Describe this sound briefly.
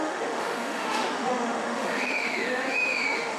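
Kintetsu 7000 series electric train coming to a stop at an underground station platform.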